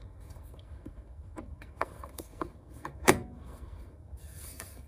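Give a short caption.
Scattered clicks, taps and light knocks of hands working on a 12,000 lb winch's control box and its cables.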